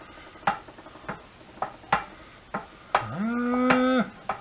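Light clicks and knocks, roughly one every half second, as a newly installed universal joint in a 2007 Ford F-150 driveshaft yoke is worked back and forth by hand to feel whether it is still tight. About three seconds in, a drawn-out low hum rises and holds for about a second, the loudest sound here.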